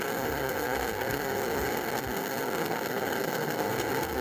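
MIG welding arc running steadily from an Everlast Lightning MTS-275 feeding 0.035 in 70S-6 wire at about 300 in/min and 20 V. It is laying a vertical-down bead to build up weld metal on a steel square-tube corner.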